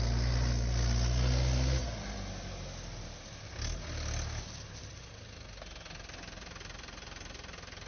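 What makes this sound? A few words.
tractor engine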